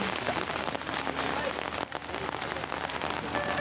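Rain falling, a dense, steady crackle of drops hitting close by.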